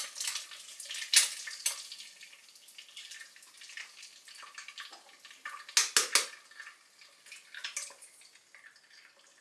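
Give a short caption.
A metal fork tapping and cracking eggshells.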